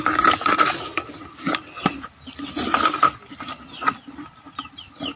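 Handling of a white plastic bucket with irregular clicks and knocks and some rustling as a caught eel is put into it; the loudest knock comes about three seconds in.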